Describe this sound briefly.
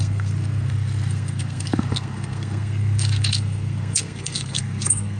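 Stone flakes and a small flint arrowhead clinking against each other in a hand: a scatter of sharp clicks.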